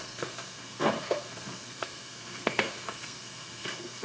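Paper index cards being flipped over in a card stand: several short, sharp flicks and taps at uneven intervals.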